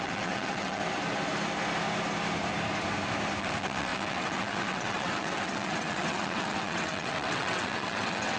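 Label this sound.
diesel locomotive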